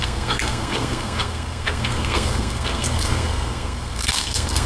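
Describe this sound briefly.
A person eating close to the microphone.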